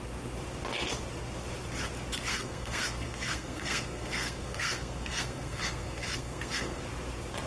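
A run of short rasping strokes through a small dog's fur, about two a second, as the coat is groomed by hand; the first stroke, about a second in, is the loudest.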